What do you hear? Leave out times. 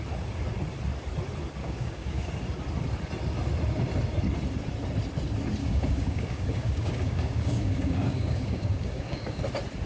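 Train running on the rails, heard from inside the carriage: a steady low rumble of wheels on track, with a few sharp clicks of the wheels over rail joints.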